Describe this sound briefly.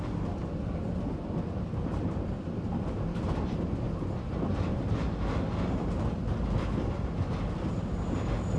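A tram running on its rails, heard from on board.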